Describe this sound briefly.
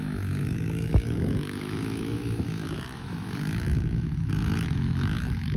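Small pit bike engine running and revving up and down as the bike is ridden.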